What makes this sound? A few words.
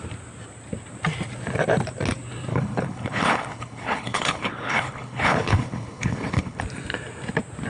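footsteps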